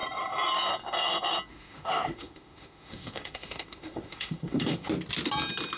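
Forged steel trace hook clinking against a steel plate as it is handled and set down: a sharp click, several short ringing metal knocks, then a run of small clicks and rattles with a brief ringing tone near the end.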